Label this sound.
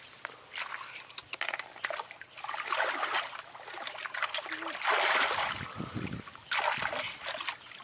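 water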